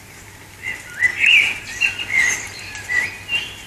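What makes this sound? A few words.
bird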